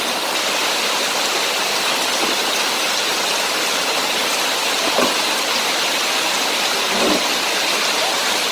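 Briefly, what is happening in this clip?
A creek and waterfall rushing steadily. A few short knocks sound over it.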